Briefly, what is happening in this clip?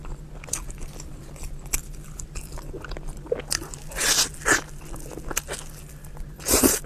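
Close-up eating: a person biting and chewing crunchy food, with irregular crisp crunches.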